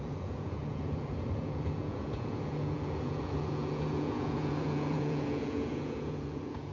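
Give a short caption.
LHB express coaches passing close by at speed, wheels rumbling over the rails.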